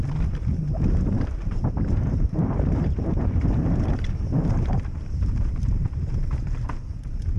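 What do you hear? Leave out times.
Mountain bike descending a dirt forest trail at speed: a steady rumble of wind buffeting the camera's microphone and tyres on dirt, with irregular rattles and knocks from the bike over bumps.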